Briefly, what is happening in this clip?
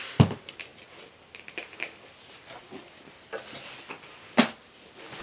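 Household objects being handled and put back in place: scattered knocks, clicks and rustles.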